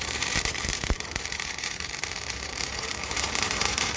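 MIG welding arc crackling and hissing steadily as a bead is run to join a 50 mm shaft, with two sharper pops, one about a second in and one near the end.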